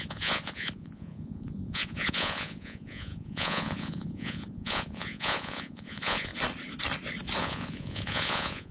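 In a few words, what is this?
ferro rod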